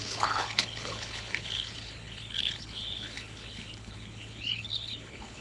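Scattered short bird chirps and calls, with a sharp click a little under a second in, over a faint steady low hum.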